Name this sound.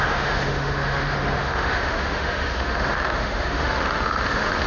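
motorcycle and bus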